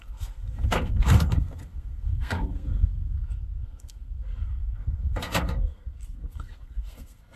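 A few knocks and thuds, with a low rumble underneath that fades after about six seconds.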